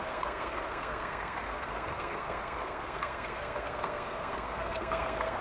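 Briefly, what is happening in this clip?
Garden-railway model train running round a track, a steady hiss of wheels on the rails with a faint wavering motor whine and occasional light clicks as the wheels pass over rail joints.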